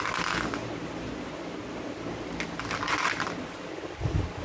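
Products being handled and moved about: two brief rustles and a couple of soft low knocks near the end.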